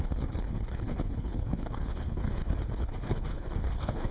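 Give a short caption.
Steady loud rush of wind buffeting the microphone and water spraying while riding a banana boat towed at speed.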